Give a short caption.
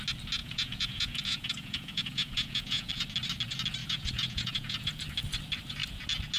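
Frog chorus.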